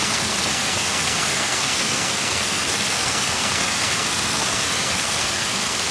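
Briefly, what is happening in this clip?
Small decorative waterfall: several thin streams of water falling from a stone ledge and splashing into a pond, a steady, even rush of falling water.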